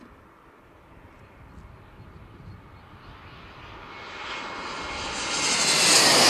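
Airbus A320-232's IAE V2500 turbofan engines on landing approach, growing steadily louder as the airliner closes in and passes low overhead, loudest near the end. A high engine whine drops in pitch as it goes by.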